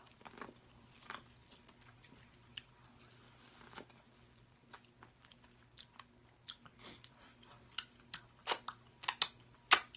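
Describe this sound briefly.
Close-miked chewing and biting of sauce-dipped corn on the cob.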